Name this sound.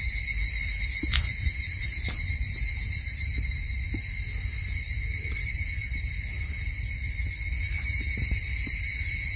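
cicadas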